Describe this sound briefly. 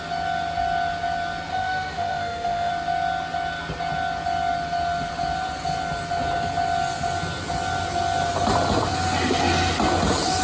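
Level-crossing warning bell ringing in a steady repeating pattern while a Meitetsu train passes.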